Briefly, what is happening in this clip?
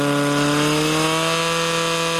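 Portable fire pump engine running steadily at high revs, driving water through the hoses to the spray nozzles.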